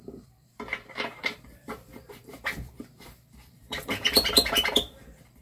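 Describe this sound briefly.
Short hisses of an aerosol penetrating-oil spray on an industrial blender's cutter shaft.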